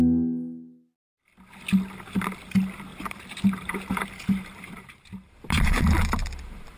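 Sea kayak paddled on open sea, heard from a deck-mounted camera: short splashy paddle strokes and water slapping the hull, about two or three a second. About five and a half seconds in, a wave washes over the bow and the camera with a loud splash that slowly dies away.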